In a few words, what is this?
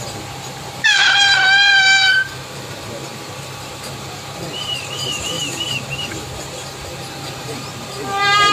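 people yelling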